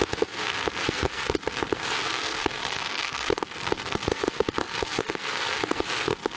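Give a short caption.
Fireworks going off close by in a rapid, unbroken barrage.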